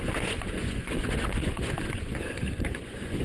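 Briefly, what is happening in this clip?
Wind buffeting the microphone as a downhill mountain bike descends a rocky trail, the bike rattling.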